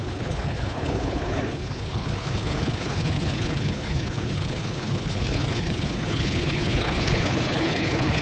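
Automatic car wash heard from inside the car: water spray and rotating brushes sweeping over the windows and body make a steady rushing, splashing noise. It grows hissier and a little louder about six seconds in.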